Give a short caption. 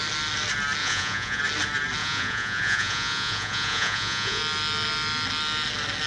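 Podiatry electric nail drill running continuously, a buzzing whine that wavers in pitch as its burr grinds down extremely thick fungal toenails.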